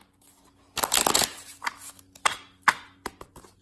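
A deck of hand-cut mock-up tarot cards being shuffled by hand. There is a sharp tap at the start, then a quick, loud flurry of cards rustling together about a second in, followed by four or so separate card snaps and taps.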